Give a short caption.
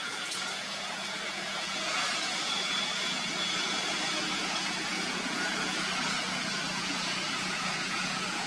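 Steady outdoor background noise with a low hum and a few faint clicks.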